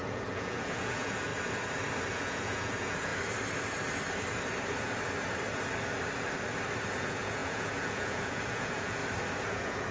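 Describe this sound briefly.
Submersible's electric thrusters and onboard machinery whirring steadily during the ascent.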